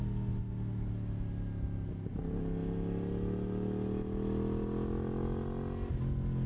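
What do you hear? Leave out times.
Yamaha MT-10's crossplane inline-four exhaust through an Akrapovic slip-on and decat midpipe, on the move.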